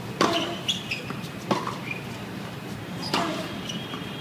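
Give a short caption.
Tennis rally on a hard court.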